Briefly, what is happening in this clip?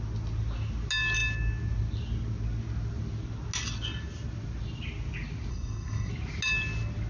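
Metal kitchen utensils clinking against cookware.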